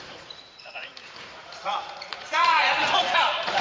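A futsal ball being kicked and bouncing on a gym's wooden floor in a few sharp knocks. From about two and a half seconds in, several men shout loudly, echoing in the hall.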